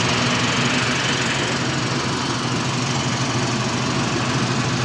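Claas Tucano 320 combine harvester's Mercedes diesel engine running steadily and loudly, a full rumble with no change in speed.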